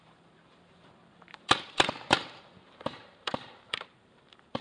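Paintball marker firing a rapid, uneven string of sharp pops, about eight in all, starting one and a half seconds in.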